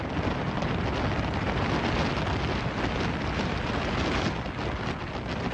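Wind buffeting the microphone on an open-air railcar platform, over the steady running noise of a moving passenger train.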